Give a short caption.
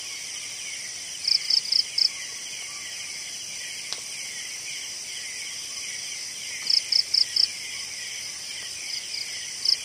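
Night insect chorus.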